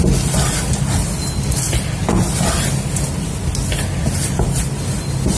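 Wooden spatula working a thick choux-style dough in a stainless steel saucepan: soft scraping and squishing, with three sharp knocks of the spatula against the pan, near the start, about two seconds in and near the end. The dough is being dried over low heat until it comes away from the sides of the pan.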